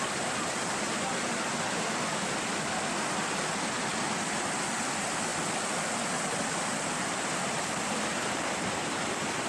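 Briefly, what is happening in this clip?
Water rushing over shallow limestone cascades of a waterfall: a loud, steady, unbroken rush.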